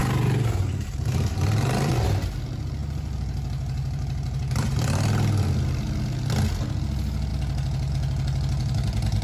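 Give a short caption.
Harley-Davidson V-twin touring motorcycle engine running with a deep, loud rumble.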